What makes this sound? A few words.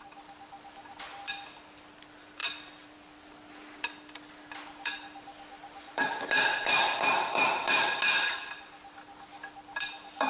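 hammer and punch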